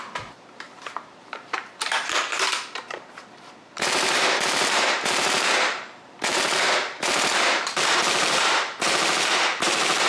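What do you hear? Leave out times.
Airsoft M60 with an HPA-powered Daytona gas-blowback kit firing full-auto, a loud rapid rattle of the bolt cycling.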